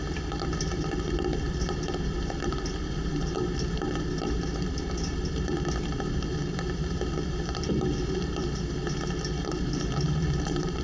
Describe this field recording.
small omni microphones inside some pipe (light pole laying on the ground)...it's raining...